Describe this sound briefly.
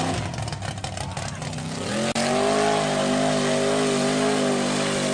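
Lifted mud trucks' engines run flat out at high revs through mud pits, one run after another.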